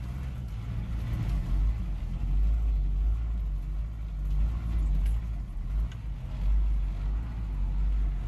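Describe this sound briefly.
Engine of an old loaded grain truck running under load, heard from inside the cab, geared in low axle range. It is a little loud, with a steady low drone whose loudness rises and falls as the truck pulls across rough field ground.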